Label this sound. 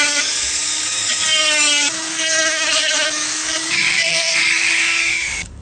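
rotary tool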